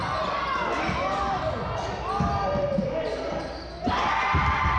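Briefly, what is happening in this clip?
Basketball bouncing on a hardwood gym floor, with players' and spectators' voices echoing in a large gym.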